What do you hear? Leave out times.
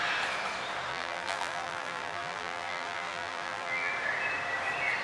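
Birds chirping over a steady background hiss.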